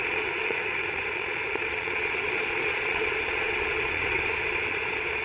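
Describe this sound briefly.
Shortwave static and hiss from a Tecsun GR-168 portable radio's speaker, tuned to the WWV time signal station on 15 MHz, with the weak signal under the noise and a steady low tone running through it.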